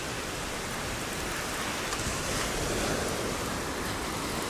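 Small ocean waves breaking on a sandy beach: a steady rush of surf that swells about halfway through.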